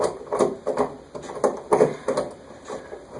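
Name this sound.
lampholder handling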